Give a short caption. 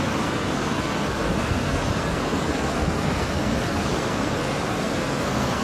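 Fast-flowing flash floodwater rushing in a steady, unbroken wash of noise.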